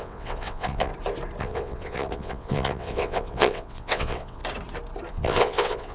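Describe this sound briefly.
Fibre-optic cable bundle in its plastic packing being pushed through a hole in the car's bare sheet-metal body panel, rubbing and scraping against the metal with many quick, irregular clicks.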